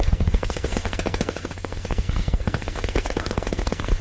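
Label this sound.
tapping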